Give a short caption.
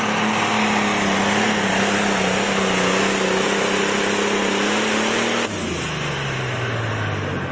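Turbocharged diesel engine of a Case IH pro stock pulling tractor at full throttle, hauling a weight-transfer sled down the track.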